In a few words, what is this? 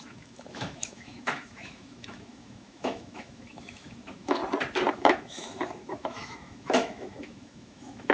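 spoon and plate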